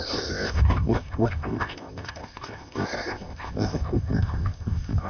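Pigs grunting as they root and eat pig pellets spread on the ground, with many short irregular clicks.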